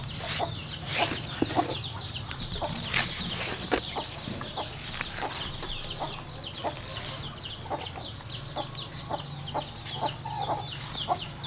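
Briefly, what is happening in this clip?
Husks being torn and peeled off an ear of boiled corn by hand.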